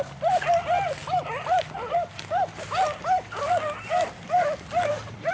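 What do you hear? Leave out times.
Beagles giving tongue while running a rabbit's scent trail.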